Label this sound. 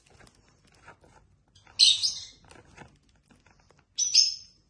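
lovebird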